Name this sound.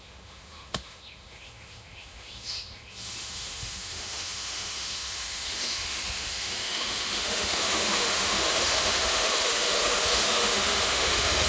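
garden hose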